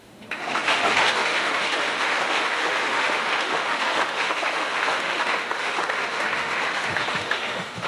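Audience applauding. The clapping starts suddenly about half a second in, holds steady, and tails off near the end.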